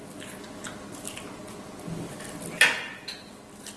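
Soft squishing and handling of raw minced-beef filling being pressed by hand into a long red pepper, with one sharp click about three seconds in.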